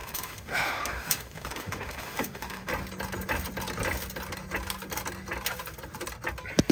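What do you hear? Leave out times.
Irregular clicking, knocking and rattling from an Airstream trailer's low-hanging underside panel being pushed and worked by hand.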